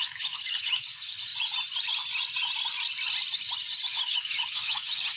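Dense, unbroken chorus of swallows' chirps and twitters: the roosting chatter of a large flock, many birds calling over one another.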